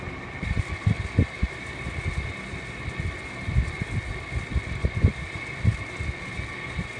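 Blower fan of a homemade chilled-water fan coil unit, salvaged from a window-type air conditioner, running with a steady high tone. Irregular low thumps come from its air blowing on the microphone.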